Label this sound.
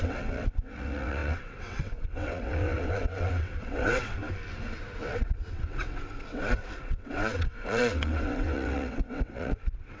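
dirt bike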